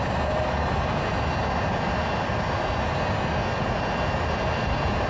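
Handheld electric heat gun running, its fan blowing hot air in a steady, even whoosh.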